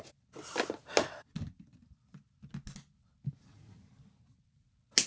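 Lid of a Powerwerx MEGAbox plastic battery box being closed and handled: a string of faint plastic clicks and knocks, with a sharper snap near the end as a latch is pushed shut.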